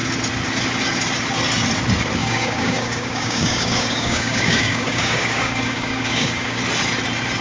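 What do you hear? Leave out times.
A concrete pump running steadily while it pushes concrete out through the delivery hose: a constant engine drone with a few light knocks.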